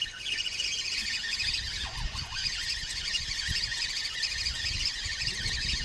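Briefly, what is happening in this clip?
Spinning reel being cranked steadily to retrieve a hooked crucian carp on a bent feeder rod, a continuous high gear whir with handling noise.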